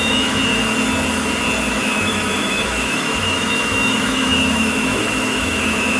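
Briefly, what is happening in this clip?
Electric stand mixer running steadily, beating a thick cake batter, its motor giving a constant high whine.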